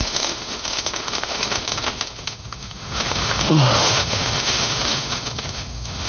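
Dry leaf litter and twigs crackling and rustling as a hand pulls a long-tailed macaque's body out of the undergrowth. About three and a half seconds in, a short low sound falls in pitch; it is the loudest moment.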